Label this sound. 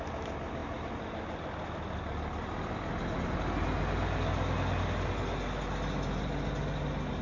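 fire truck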